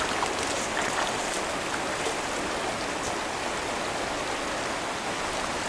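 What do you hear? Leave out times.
Steady rush of a shallow river flowing and rippling over gravel, with a couple of faint ticks.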